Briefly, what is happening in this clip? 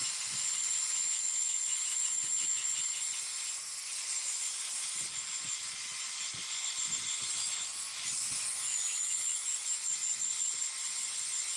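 Electric angle grinder running and grinding rust off a steel axe head: a steady high whine with a gently wavering pitch over a gritty hiss.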